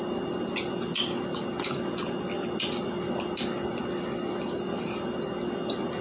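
Close-up chewing and lip smacking on chicken wings, with a few sharp wet clicks from the mouth over a faint steady hum.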